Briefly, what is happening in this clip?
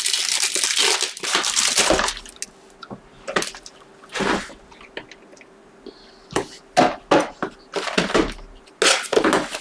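Plastic crinkling and tearing as a Panini Prizm NFL cello multi-pack box is unwrapped and opened and its cellophane-wrapped packs are handled.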